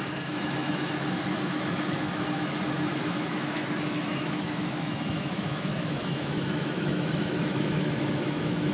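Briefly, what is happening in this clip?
Steady flight-deck hum inside a Boeing 747-400 taxiing after landing.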